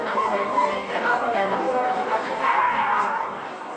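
A dog barking and yipping over people chattering.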